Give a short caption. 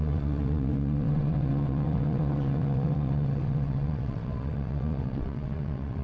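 2005 New Flyer D40LF transit bus's Cummins ISL inline-six diesel engine and ZF Ecomat II automatic transmission running: a steady low drone with fainter whine tones whose pitch drifts gently up and down.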